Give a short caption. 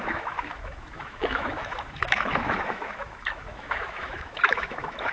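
Kayak paddle strokes in calm water.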